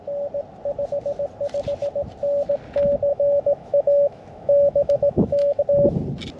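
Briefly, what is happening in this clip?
Morse code (CW) tones from a QRP ham radio, one steady note keyed on and off in dots and dashes.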